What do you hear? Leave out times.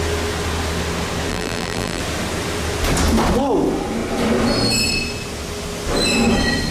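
Westinghouse traction freight elevator car travelling up the hoistway: a steady running rumble with a low motor hum.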